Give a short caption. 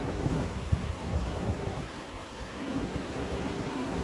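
Ocean surf washing in at the shoreline, a steady surging wash, with wind buffeting the microphone in gusts.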